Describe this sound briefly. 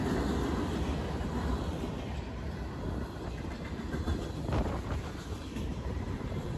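Freight train cars rolling past close by.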